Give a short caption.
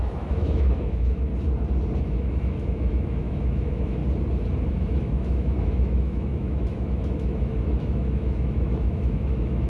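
Steady low rumble of a moving passenger train heard from inside the carriage, wheels running on the rails, with a few faint clicks along the way.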